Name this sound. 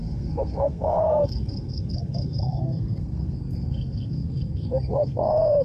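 dove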